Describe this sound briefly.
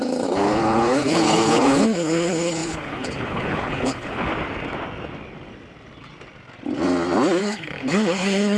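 Yamaha YZ85 two-stroke engine being ridden hard, its revs surging up and falling back again and again as it is worked through the gears, with wind noise on the onboard camera.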